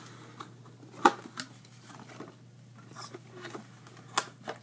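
A cardboard box being opened and handled: a scatter of sharp clicks and taps as the lid and flaps are worked, the loudest about a second in.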